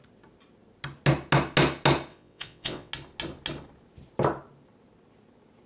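Pin punch being tapped with a small hammer to drive the tiny pin holding the trigger spring out of a Browning Hi-Power trigger: sharp metallic taps in two quick runs of about five at roughly four a second, then one more tap.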